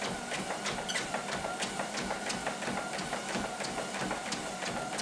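Treadmill running: a steady motor and belt sound with a faint whine and regular clicks about three times a second.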